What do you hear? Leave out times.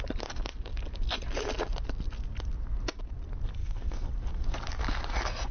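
Close-miked biting and chewing into small marinated crabs: the shells crunch and crackle between the teeth in irregular bursts, with wet chewing in between, over a steady low hum.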